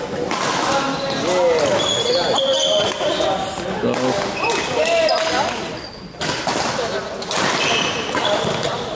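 Badminton singles rally on a sports-hall court: rackets hitting the shuttlecock, and indoor court shoes squeaking and thudding on the floor as the players move.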